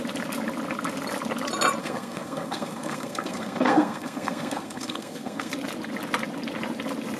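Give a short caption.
A large pot of fish and meat light soup with okra boiling on a fire, bubbling steadily with many small pops and ticks.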